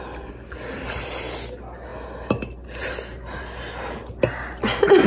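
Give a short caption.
A person slurping noodles and taking sharp, hissing breaths through the mouth against the burn of extra-spicy noodles.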